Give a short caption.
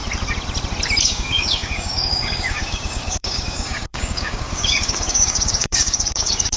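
Many wild birds chirping and singing together in a morning chorus.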